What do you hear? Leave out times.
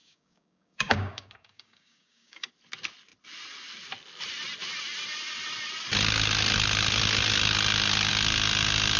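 Cordless drill-driver with a socket extension spinning out a bolt.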